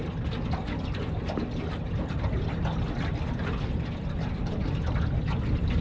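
Small boat's motor running steadily at low speed, with water lapping at the hull and wind rumbling on the microphone.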